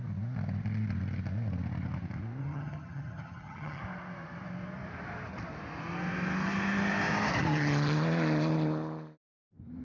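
Rally car engine revving hard through the gears, its pitch climbing and dropping again and again, growing much louder as the car comes close. The sound cuts off abruptly about nine seconds in, and another rally car's engine follows, heard from farther off.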